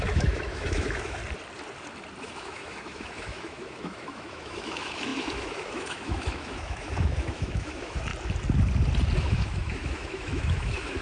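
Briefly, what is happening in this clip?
Gloved hands splashing and sloshing through shallow seawater, louder in a few stretches.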